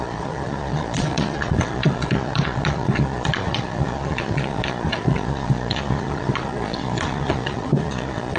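Green slime being squished, poked and pulled apart by fingers on a table, making a quick, irregular run of small sticky clicks and pops.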